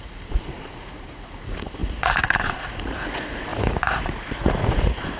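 Footsteps crunching and swishing through deep snow: quiet for about two seconds, then a few uneven crunching steps, the loudest cluster a little over one and a half seconds in.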